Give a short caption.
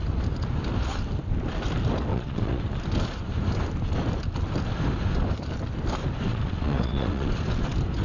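Wind buffeting a bike-mounted camera's microphone at speed, mixed with the constant rattle and knocking of a downhill mountain bike's tyres, chain and frame over rough dirt and rocky trail.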